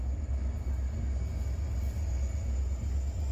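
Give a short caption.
Two Renfe class 333 diesel locomotives running together at the head of a freight train.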